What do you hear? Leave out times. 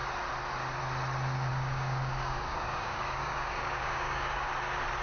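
Heat gun with a plastic-welding tip blowing steadily: a constant airy hiss over a low motor hum, as it melts HDPE rod into the seam.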